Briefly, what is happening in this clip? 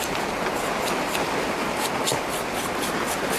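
Wire brush scrubbing surface rust off a brake caliper carrier in quick, repeated scraping strokes.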